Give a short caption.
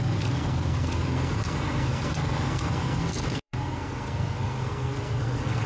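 Hands swishing chopped spinach in a pot of water and lifting handfuls out, water trickling and dripping back into the pot, over a steady low hum.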